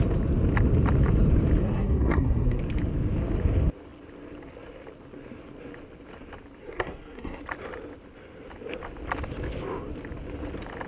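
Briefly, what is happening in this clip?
Mountain bike riding over bare sandstone: wind rumbling on the camera microphone with tyre noise and scattered clicks and rattles from the bike.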